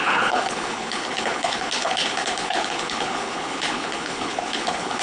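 Black plastic spoon clicking and scraping against the inside of a clear plastic cup while stirring glue, water and yellow food colouring, a few irregular clicks a second, with a louder knock about half a second in.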